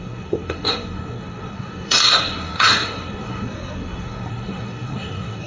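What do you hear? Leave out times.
Aluminium saucepan and lid knocking lightly a few times.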